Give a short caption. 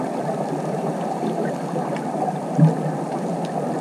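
Underwater ambient noise.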